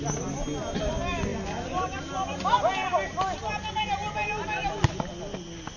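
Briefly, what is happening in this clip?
Voices of players and spectators calling out and talking across an open football pitch, with a few sharp knocks.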